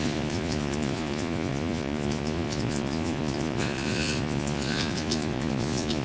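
Steady outdoor background hiss with a low hum underneath and many faint, scattered ticks, like light patter.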